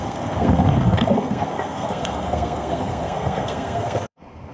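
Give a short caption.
Underwater sound picked up by a camera in its housing on a scuba dive: a muffled rush and rumble of water with bubbling gurgles and small clicks.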